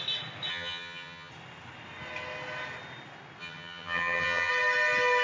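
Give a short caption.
Road traffic with vehicle horns honking several times, mostly short toots.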